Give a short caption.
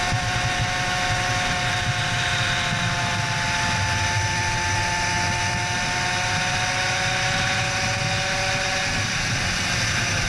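Racing kart engine heard from on board at full race pace. Its pitch climbs steadily on each straight and drops back several times as the kart slows for corners.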